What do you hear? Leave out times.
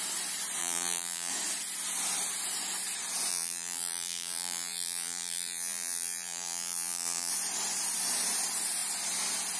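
Pressure-washer jet blasting a concrete floor: a loud, steady hiss of high-pressure water spraying onto the surface without a break.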